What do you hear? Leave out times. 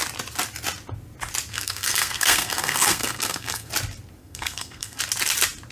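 Trading-card pack wrappers from a box of 2021 Panini Contenders Baseball being torn open and crumpled by hand, in about six bursts of crinkling with short pauses between.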